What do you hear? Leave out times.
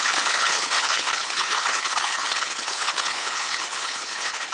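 Skis sliding and scraping over packed snow during a downhill run: a steady crackling hiss that swells and eases with the turns.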